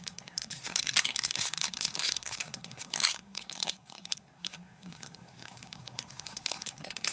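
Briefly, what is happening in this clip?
Foil Pokémon trading-card booster pack being crinkled and torn open by hand.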